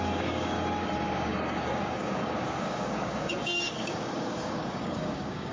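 Roadside traffic ambience on a highway, with one short, high-pitched vehicle horn toot about three and a half seconds in; the whole sound slowly fades.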